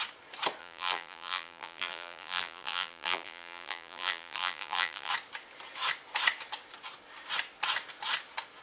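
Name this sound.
vegetable peeler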